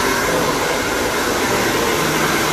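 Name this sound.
hair dryer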